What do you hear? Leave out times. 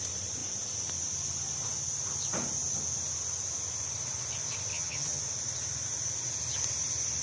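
A steady, high-pitched insect chorus over a low, steady rumble of distant traffic.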